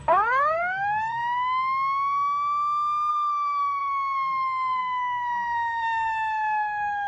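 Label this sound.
fire truck siren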